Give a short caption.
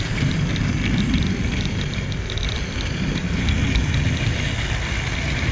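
Model train running along the layout's track, heard from a camera riding on one of its wagons.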